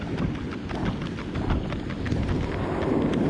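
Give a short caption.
Wind buffeting the microphone over breaking surf, a steady rough noise.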